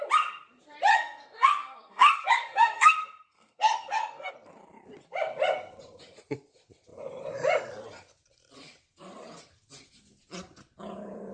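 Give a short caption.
A Yorkshire Terrier and a Lhasa Apso barking, in quick bursts of several sharp barks with short pauses between them.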